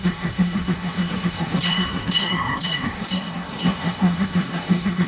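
Recorded steam locomotive running sound played by a toy railway crossing set in its steam-locomotive mode: steady rhythmic chuffing. In the middle a bright ringing ding repeats about twice a second for a second and a half.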